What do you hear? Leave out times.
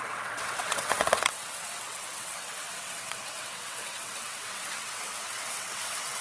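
HO-scale model train running on sectional track.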